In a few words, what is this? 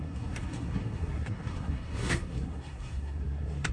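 car engine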